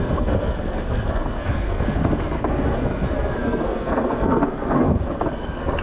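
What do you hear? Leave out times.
Wind rushing over a handlebar-mounted camera's microphone as a mountain bike rolls along a dirt trail, with thumps and rattles from the bike going over bumps.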